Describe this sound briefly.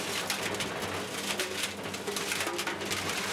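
Electric cement mixer running: a steady motor hum under a loud, continuous rattle of debris tumbling in the turning drum, starting abruptly.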